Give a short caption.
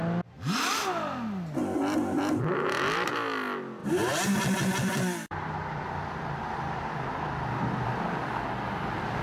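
Mercedes-AMG GT R's twin-turbo V8 accelerating hard in a series of separate runs, the engine note climbing through the revs each time.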